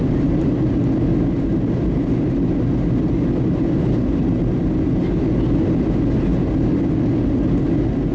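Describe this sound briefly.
Steady low roar inside the cabin of a Boeing 737-700 in descent: its CFM56-7B turbofan engines and the rush of air over the airframe, heard from a window seat beside the wing.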